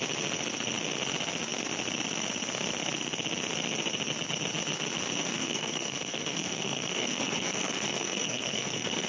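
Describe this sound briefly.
Laser engraver running as it engraves a stone.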